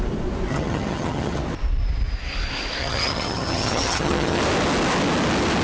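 Fighter jet's engines on an aircraft carrier deck. A high steady whine comes about one and a half seconds in, then a loud, steady roar from about four seconds in. Wind and sea noise come before it.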